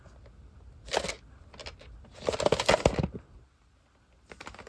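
A VHS tape in its cardboard sleeve being handled and turned over: a brief rustle, then a longer scraping rustle, then a few light ticks near the end.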